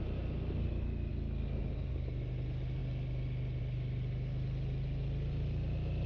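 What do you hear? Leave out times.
Engine of a 2011 Polaris Sportsman 850 Touring ATV running steadily as the machine rolls slowly.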